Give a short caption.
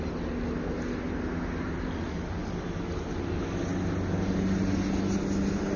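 The electric motor and propeller of a 3D-printed RC scale model of the Aichi M6A Seiran, flying at a distance.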